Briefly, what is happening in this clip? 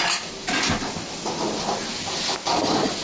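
Ramen kitchen at work.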